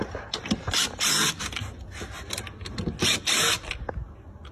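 DeWalt cordless drill backing out a hidden Camo deck screw driven at an angle through the edge of a deck board, in two short bursts about a second and three seconds in.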